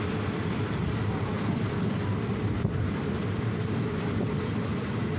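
Steady low rumble of a train's diesel engine running.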